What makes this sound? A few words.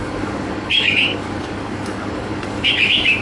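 bird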